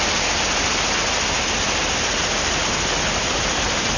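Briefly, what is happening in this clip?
Iron ore washing plant running: a steady, loud rushing hiss of water sprays and wet ore tumbling over a screen below the scrubber drum.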